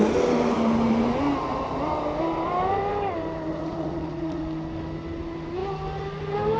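Traxxas Spartan 6S RC speed boat's brushless electric motor whining as it runs on the water, its pitch rising and falling with the throttle. It is loudest right at the start, settles lower through the middle, and climbs again near the end.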